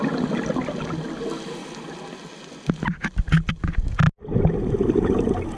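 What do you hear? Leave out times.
Scuba diver's breathing heard underwater.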